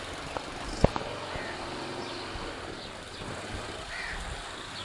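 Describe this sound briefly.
Yamaha YBR 125 motorcycle's single-cylinder four-stroke engine running at low street speed.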